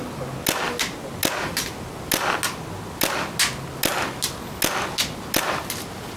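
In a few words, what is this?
paintball gun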